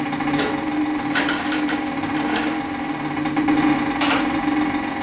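Cowboy CB3200 heavy-duty walking-foot sewing machine running slowly through thick leather belt: a steady hum with a few sharp clicks as stitches are driven, the machine creaking a little.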